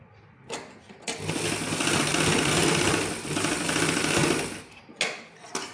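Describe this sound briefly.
Black domestic straight-stitch sewing machine stitching fabric in several runs.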